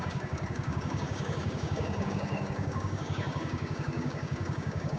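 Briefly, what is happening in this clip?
Phatmoto motorized bike's small single-cylinder engine idling at a standstill with a fast, even putter.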